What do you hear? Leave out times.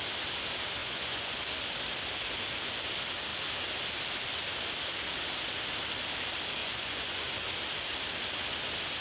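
Waterfall pouring over a rock ledge into a pool: a steady, unbroken rush of falling water.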